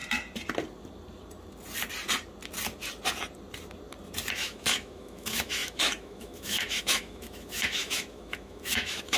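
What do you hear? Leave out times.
Food being cut during kitchen prep.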